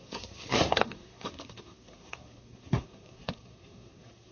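A sheet of paper rustling and crinkling as it is held and moved close to the phone, loudest about half a second in, followed by a few short light taps.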